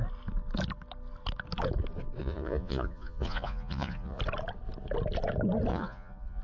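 Seawater sloshing and gurgling around a camera held at the surface, with irregular splashes as it dips under and comes back up.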